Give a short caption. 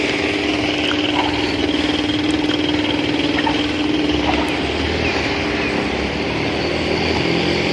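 A steady mechanical hum under a faint noisy background.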